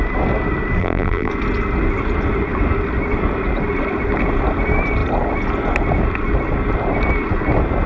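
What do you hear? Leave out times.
Bicycle ride heard through a bike-mounted action camera: steady wind and road noise with a constant high-pitched tone and scattered light rattles.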